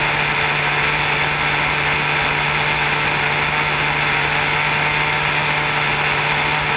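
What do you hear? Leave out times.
Model airplane's motor and propeller running steadily in flight, a constant drone with a rush of air, heard from a camera mounted on the airframe.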